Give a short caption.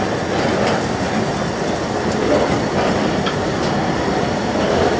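Container flat wagons of an intermodal freight train rolling past close by: a steady rumble and clatter of steel wheels on the rails.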